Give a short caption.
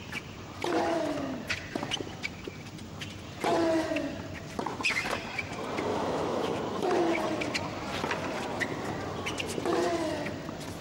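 Tennis rally on a hard court: sharp pops of racket strings striking the ball and the ball bouncing.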